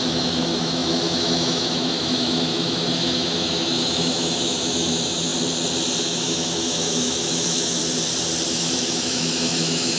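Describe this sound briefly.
ATR 72-600 twin turboprop's engines and propellers running steadily as the aircraft taxis in: a constant droning hum with a high turbine hiss and whine.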